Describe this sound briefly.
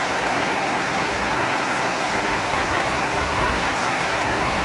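Steady rushing of a waterfall and the mountain stream tumbling over boulders below it, an even wash of water noise with no breaks.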